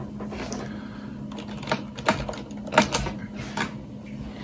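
Typing on a computer keyboard: an uneven run of key clicks, the sharpest about two and three seconds in, with a steady low hum underneath.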